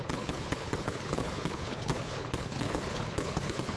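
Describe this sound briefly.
Fireworks finale: a dense, continuous barrage of rapid launches and aerial bursts, bang after bang with no pause.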